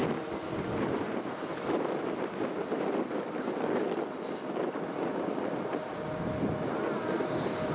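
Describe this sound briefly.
High-speed detachable quad chairlift's terminal machinery running with a steady whine.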